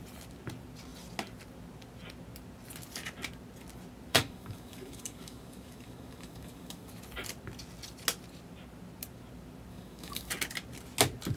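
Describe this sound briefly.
Trading cards being handled: scattered faint clicks, taps and short rustles of cards, plastic sleeves and pack wrapping, over a faint steady low hum.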